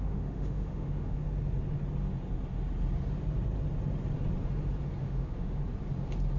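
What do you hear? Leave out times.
Inside the cab of a 2018 Ford Ranger with the 2.2-litre four-cylinder turbodiesel on a road test, engine and road noise make a steady low rumble.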